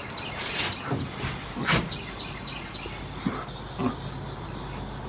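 A chirping insect calling in a steady rhythm of about three high chirps a second, with a couple of faint knocks about one and two seconds in.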